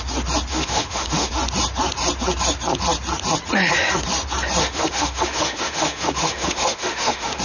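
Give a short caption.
Folding hand saw cutting through a dead log, in steady, even back-and-forth strokes as the teeth rasp through the wood.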